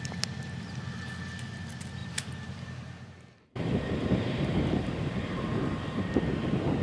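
A few crackles of dry corn-stalk residue over a low steady hum, fading out about halfway through. Then a louder, steady rush cuts in: a 470 hp Case IH Steiger 470 Rowtrac tracked tractor pulling a Yetter 3541 rotary hoe at speed, the engine together with the hoe's spoked wheels working through the crusted soil and stalks.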